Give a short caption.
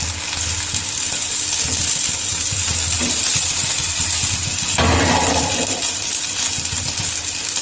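Potato, mushroom and soya tikkis frying on a flat iron tawa and in a pan over a gas flame: a steady sizzling hiss. A few sharp knocks break it.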